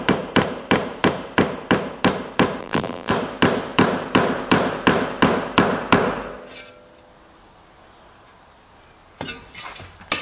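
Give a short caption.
Nylon mallet beating a sheet-metal repair panel against a leather sandbag, hand-forming a curve into it.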